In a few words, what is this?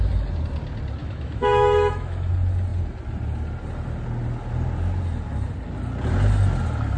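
car horn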